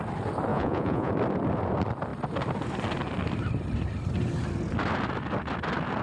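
Wind buffeting the microphone of a phone filming from a moving vehicle, over a loud, steady rush of road and vehicle noise.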